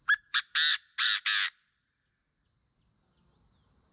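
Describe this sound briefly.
Chinese francolin calling.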